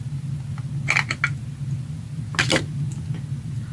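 Plastic cosmetics packaging being handled and opened: a few light clicks and taps about a second in, then a sharper, louder click around the middle.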